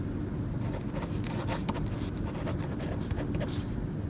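Pen writing on paper: a run of short, irregular scratchy strokes as letters and numbers are written by hand, over a low steady background hum.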